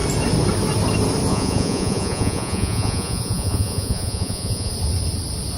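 Cicadas droning in a steady, high-pitched buzz over a low rumble.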